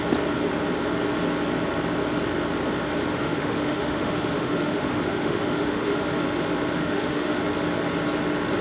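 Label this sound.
hum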